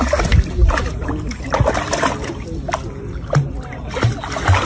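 Lake water splashing and sloshing as a dog wades in and paddles out to swim, in irregular splashes with a few low thumps in the first second.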